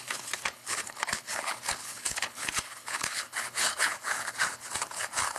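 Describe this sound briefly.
A sheet of paper crackling and tearing as a blunt 3D-printed plastic knife blade is worked through it, a rapid, irregular run of small rips. The plastic edge tears the paper rather than slicing it.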